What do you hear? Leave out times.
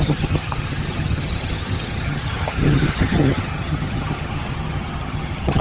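Outdoor city-street ambience picked up by a handheld camera while walking: a steady low rumble of wind on the microphone and distant road traffic, with a few small knocks early on.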